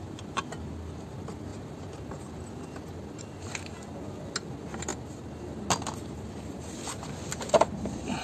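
Scattered light clicks and taps as a metal car-seat height-adjuster mechanism and seat parts are handled, over a faint steady background noise.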